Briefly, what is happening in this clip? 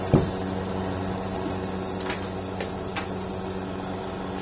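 Ningbo Singfun electric space heater running: a steady fan whir with a low electrical hum.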